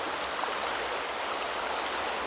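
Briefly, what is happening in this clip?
Shallow stream flowing, a steady even rush of water.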